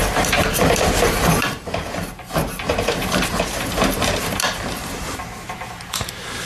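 Handling noise from the saw's plastic and metal fittings being touched and moved: a dense clicking rattle for about two seconds, then a few separate clicks and knocks.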